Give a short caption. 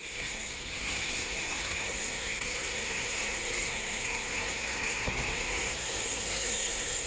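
Oxy-fuel cutting torch hissing steadily as it cuts through a steel truck chassis rail.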